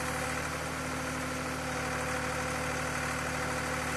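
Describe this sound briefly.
The engine of a rail-mounted railroad tie inserter runs steadily.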